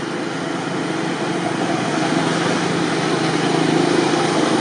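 Steady low hum and hiss of outdoor background noise, slowly growing a little louder.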